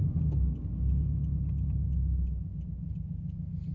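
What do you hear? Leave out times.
Straight-piped, catless Subaru BRZ flat-four exhaust heard from inside the cabin.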